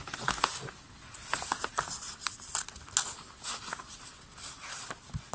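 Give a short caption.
A sheet of A5 copy paper being folded and its crease pressed flat with the fingers against a tabletop: a faint, irregular run of paper crinkles and scrapes.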